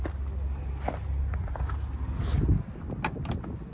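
Wind rumbling on the microphone, with scattered small clicks and steps, then a sharp click a little after three seconds as the rear door handle of an old Lada sedan is pulled.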